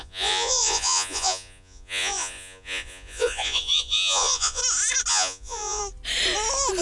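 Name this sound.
baby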